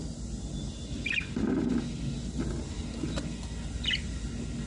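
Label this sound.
budgerigar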